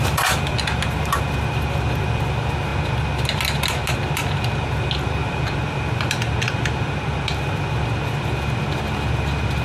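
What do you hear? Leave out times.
Sparse small clicks and taps of an Allen key and hands working the mounting screws and housing of a Tesla Wall Connector.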